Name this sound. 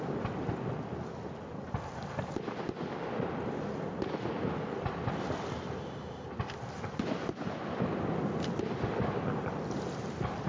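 fireworks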